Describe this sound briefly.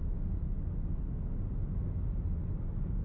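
Steady road noise from inside a car at highway speed: tyre and engine rumble heavy in the low end.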